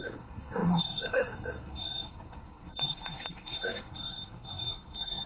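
ATM beeping short, high prompt tones, about once a second at first, then about twice a second from about two and a half seconds in. A few sharp clicks come around the time the beeps speed up.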